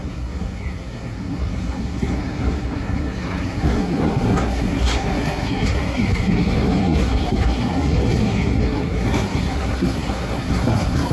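Low-floor articulated tram passing close by on street track, wheels rumbling with a faint squeal, and sharp clicks as the wheels cross rail joints, about twice.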